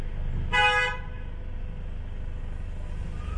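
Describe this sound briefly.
Low, steady engine and road rumble of a London bus heard from on board.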